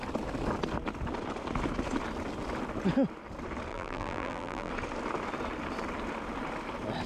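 Steady wind noise on the microphone with scuffing footsteps on a hiking trail. A short, loud pitched sound rises and falls about three seconds in.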